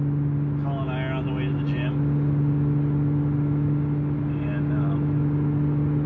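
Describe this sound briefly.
Porsche Cayman S engine droning at a steady highway cruise, heard from inside the cabin over tyre and road noise.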